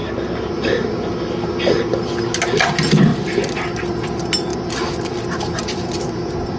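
A dog whimpering, with scattered short clicks and knocks, the loudest about three seconds in, over a steady low hum.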